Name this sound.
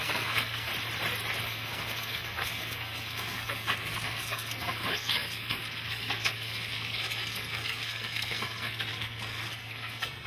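track tamping machine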